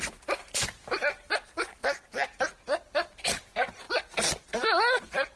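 Goat calling in a fast run of short, sharp bleats, about three or four a second, then one longer wavering bleat near the end.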